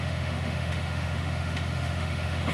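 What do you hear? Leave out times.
SAME Laser 110 tractor's diesel engine running steadily.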